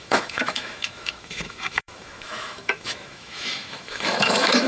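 Small clicks and taps of hands cleaning a spark plug with a rag and handling it at a Honda lawnmower engine, with one sharp click about a third of a second in and a swelling rustle near the end.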